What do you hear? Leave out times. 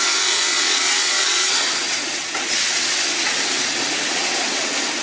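Semi-automatic crosscut saw, an old Finnish machine rebuilt to run on air cylinders, running with its saw blades spinning while a wood panel is pulled through between the blades and cut.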